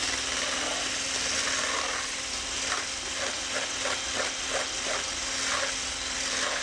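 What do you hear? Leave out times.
Electric hand mixer running steadily, its whisk beating cream in a metal bowl, with a constant motor hum and irregular scraping and clattering of the whisk against the bowl. The cream is almost fully whipped to stiff peaks.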